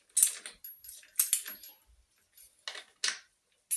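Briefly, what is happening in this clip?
Socket ratchet clicking in short, irregular strokes as the stator retaining nuts are run down on a Norton Commando engine, with small metal clinks of the socket on the nuts.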